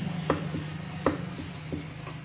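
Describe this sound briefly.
Wooden rolling pin rolling dough on a wooden board: a low rumble that fades, with light irregular knocks of wood on wood.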